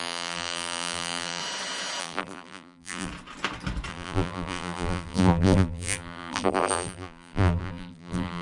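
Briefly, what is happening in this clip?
Maktec cordless drill running steadily.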